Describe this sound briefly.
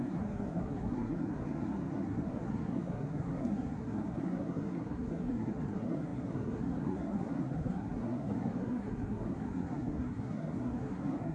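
Steady cabin noise of a Boeing 737 jet airliner at cruise: an even, deep rush of engine and airflow noise heard from inside the cabin.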